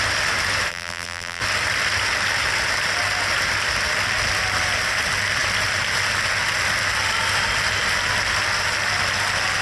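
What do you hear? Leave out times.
A large concert-hall audience applauding steadily, calling for an encore, heard on an old 1953 broadcast recording.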